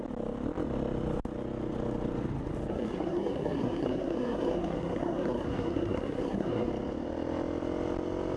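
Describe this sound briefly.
KTM enduro motorcycle engine running under way on a stony track, heard from on the bike, with occasional knocks from the ride.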